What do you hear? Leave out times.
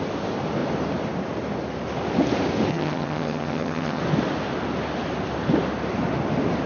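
Continuous rushing water: a steady hiss that swells and eases irregularly, with a few brief sharper splashes.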